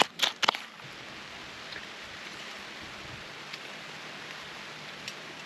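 A metal spoon scraping and clinking quickly in a stainless steel bowl of cereal and milk, about five sharp strokes, stopping about half a second in. After that, a steady soft outdoor hiss with a few faint ticks.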